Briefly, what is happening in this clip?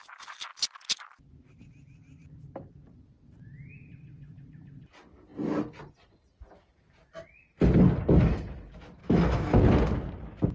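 Wooden bench frame being handled and turned over: a few sharp knocks early on.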